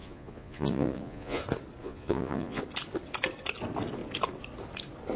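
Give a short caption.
Close-miked eating of hot and sour glass noodles in soup: noodles slurped off chopsticks and chewed, with many small wet mouth clicks and smacks.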